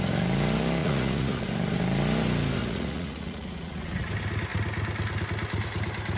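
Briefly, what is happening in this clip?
Indian 101 Scout's 0.75 liter V-twin motorcycle engine running, rising and falling in pitch several times as the throttle is opened and closed.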